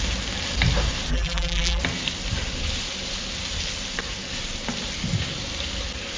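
Diced tofu with onion and red pepper sizzling in very hot oil in a nonstick frying pan while being stirred with a plastic spatula. A few light clicks and scrapes of the spatula against the pan sound over the steady sizzle.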